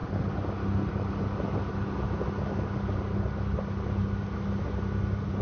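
Small motorboat's engine running at a steady speed while the boat cruises, heard from aboard, with wind buffeting the microphone.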